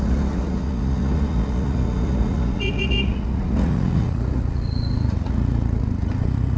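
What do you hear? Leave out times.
Bajaj Dominar 400's single-cylinder engine running under the rider while the motorcycle moves through city traffic, its pitch falling and rising several times as it slows and picks up speed. A few short horn toots from other traffic come in now and then.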